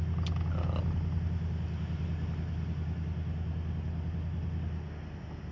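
Steady low rumble of a Toyota Tundra TRD Pro pickup driving on a sand road, heard from inside the cab; it eases off a little near the end.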